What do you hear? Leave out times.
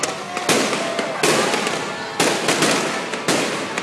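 Fireworks going off.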